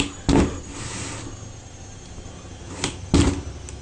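Kreator rubber dead-blow hammer striking a cardboard box: two dull thuds about three seconds apart, each just after a lighter tap.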